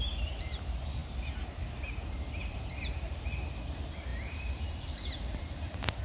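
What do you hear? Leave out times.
Small birds chirping and singing in woodland, many short calls overlapping, over a steady low rumble.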